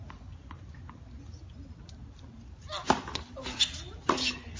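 Tennis ball struck with rackets in a rally: sharp, separate pops spaced about a second or less apart, starting about two and a half seconds in. Before that come only a few faint ticks.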